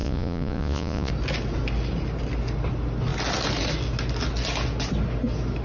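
Gift-wrapping paper crinkling and crackling as it is pulled off a box, with a louder rip of the paper a little past halfway through.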